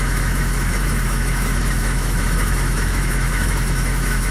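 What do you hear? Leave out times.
Diesel engine of a Chevrolet Suburban idling steadily, heard from inside the cab.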